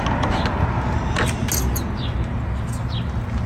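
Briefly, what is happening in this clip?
Outdoor ambience.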